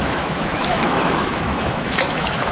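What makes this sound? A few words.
bird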